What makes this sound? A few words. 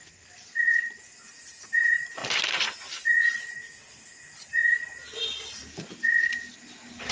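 book page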